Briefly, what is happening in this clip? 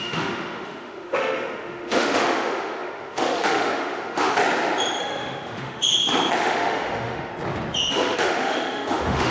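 Squash rally.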